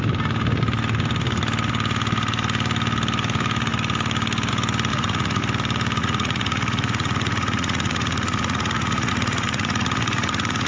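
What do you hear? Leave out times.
Engine of a small wooden passenger boat running steadily as the boat cruises across open water, a constant drone with a steady hum.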